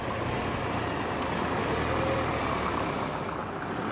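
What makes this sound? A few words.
engine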